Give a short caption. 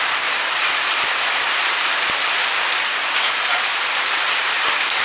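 Steady rain falling on wet grass and standing floodwater.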